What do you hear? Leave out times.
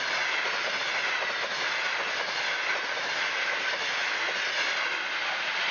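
Express train's passenger carriages rolling past at speed.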